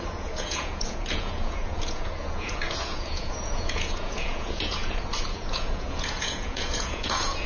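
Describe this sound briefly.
Forks clinking and scraping on plates as two people eat noodles, in irregular sharp clicks.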